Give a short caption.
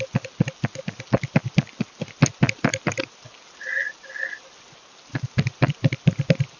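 Bamboo massage sticks tapping rapidly on a bare back.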